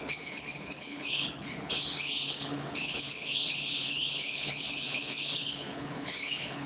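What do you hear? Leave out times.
Many small birds chirping and chattering almost without pause, with a few short rising chirps, over a steady low hum.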